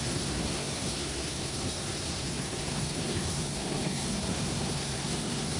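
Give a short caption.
Compressed-air gravity-feed paint spray gun hissing steadily as it sprays paint onto a car panel.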